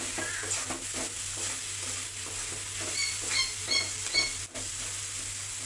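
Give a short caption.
Sliced onions frying in oil in a metal kadai: a steady sizzle, with the spatula repeatedly scraping and knocking against the pan as the onions are stirred toward browning.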